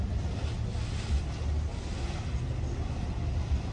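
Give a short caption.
Steady low rumble of a boat's engine running while under way.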